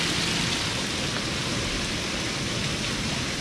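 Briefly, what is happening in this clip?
Steady rain falling, an even hiss of drops, with a few light knocks.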